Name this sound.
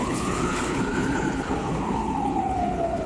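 siren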